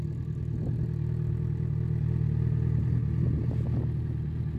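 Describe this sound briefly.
Yamaha XJ6F Diversion's 600 cc inline-four engine idling steadily, with no revving.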